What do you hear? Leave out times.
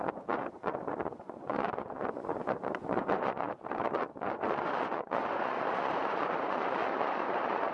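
Strong wind buffeting the microphone.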